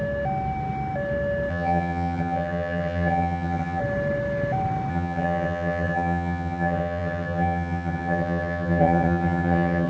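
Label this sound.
crossing alarm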